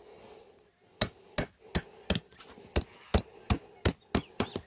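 Tent peg being hammered into the ground: a run of about a dozen sharp strikes, roughly three a second, starting about a second in.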